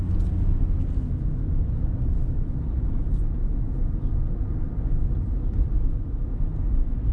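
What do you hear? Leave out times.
A car being driven: a steady low rumble of engine and road noise.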